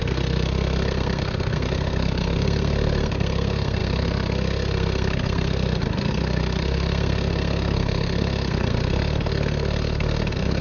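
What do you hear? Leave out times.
Pionjar 120 gas-powered breaker's two-stroke engine running steadily and loudly.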